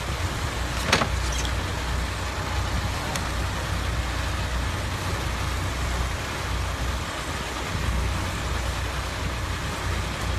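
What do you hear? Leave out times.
A sport-fishing boat underway: a steady low engine rumble under the hiss of rushing water and wind.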